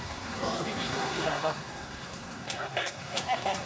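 Indistinct voices of several people talking at a market stall, over a steady background of street and traffic noise.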